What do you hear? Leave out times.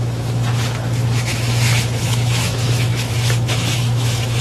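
Close-miked chewing of a breadstick, with small mouth clicks, over a steady low hum.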